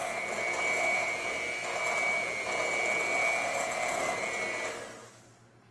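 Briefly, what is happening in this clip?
Electric hand mixer running steadily with a steady whine, beating banana bread batter in a bowl.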